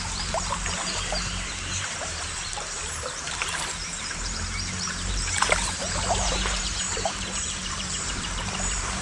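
Creek water running and trickling steadily, with a brief louder splashy noise about five and a half seconds in.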